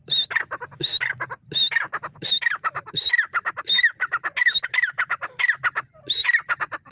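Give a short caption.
Grey francolin calling: a long run of loud, high-pitched notes repeated in quick succession.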